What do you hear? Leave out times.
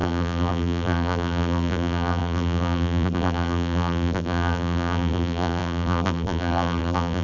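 A wooden spoon stirring thick, freshly made caramel in a saucepan, with soft scrapes and an occasional knock against the pot, over a steady low hum.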